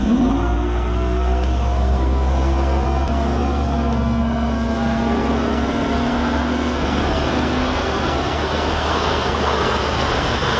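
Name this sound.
boat motor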